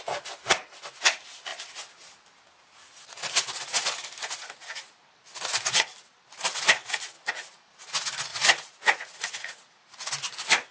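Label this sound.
knife cutting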